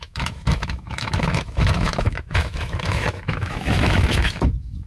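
A clear plastic zip bag crinkling and rustling in irregular crackles as it is handled and a diagnostic cable is taken out of it. The crackling is loudest about four seconds in and dies away just before the end.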